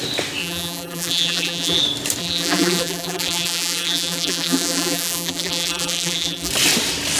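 Handfuls of loose peat-based potting mix being scooped and poured into a gap between two plastic flowerpots, an irregular dry rustling and pattering of falling soil, loudest about two and a half seconds in.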